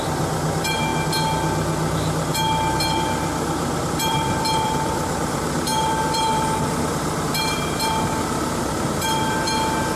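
Level-crossing warning bell of an AŽD 71 signal, a classic mechanical bell, ringing in pairs of strokes (ding-ding) that repeat about every 1.7 seconds. This marks an active crossing with the barriers down and a train due. A steady background rumble runs underneath.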